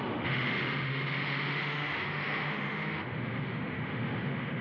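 Propeller aircraft engines droning steadily. A brighter rushing hiss rides over the drone for about three seconds, starting about half a second in.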